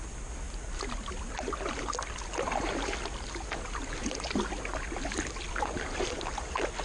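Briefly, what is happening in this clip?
Kayak paddle strokes dipping and splashing in calm river water.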